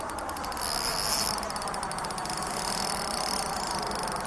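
Spinning fishing reel ticking rapidly in the first second as a carp is played on a feeder rod, over a steady rushing background noise. From about a second in, a high steady insect buzz joins it.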